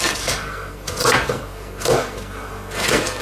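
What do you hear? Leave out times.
Knife slicing napa cabbage into strips on a wooden cutting board: runs of quick cuts, each ending in a knock of the blade on the board, with short pauses between the runs.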